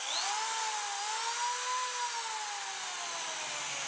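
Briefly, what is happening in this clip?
Power drill with a countersink bit boring a screw hole through a drawer side into the particle-board drawer face.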